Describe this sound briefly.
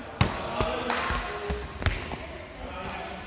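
A handball bouncing and striking the floor of a sports hall, with sharp knocks scattered through, amid people's voices calling out during play.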